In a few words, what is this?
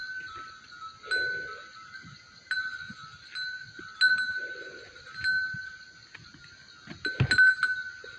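goat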